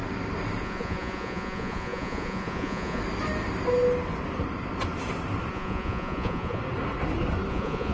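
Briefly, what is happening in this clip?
R62A subway car running through a tunnel: steady rumble and clatter of steel wheels on the rails.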